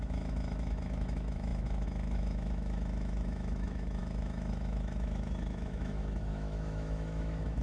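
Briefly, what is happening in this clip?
A 1964 Lambretta Series 3 scooter's two-stroke single-cylinder engine running on the move with its side panels off, its pitch rising a couple of times as it accelerates, with a clattery edge.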